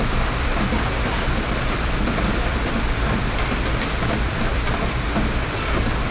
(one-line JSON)
{"title": "南島金崙診所, Jinlun, Taimali Township - rain", "date": "2018-04-13 19:26:00", "description": "rain, traffic sound, Village Message Broadcast Sound\nBinaural recordings, Sony PCM D100+ Soundman OKM II", "latitude": "22.53", "longitude": "120.96", "altitude": "41", "timezone": "Asia/Taipei"}